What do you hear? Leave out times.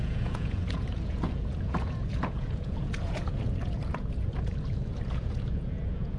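Steady low rumble of a boat engine on the river, with stones clacking and water splashing as rocks are lifted and turned over in the shallows.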